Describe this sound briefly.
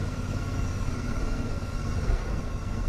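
Royal Enfield Super Meteor 650's parallel-twin engine running at a steady cruise, with wind rumble on the microphone.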